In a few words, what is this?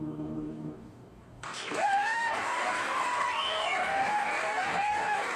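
applause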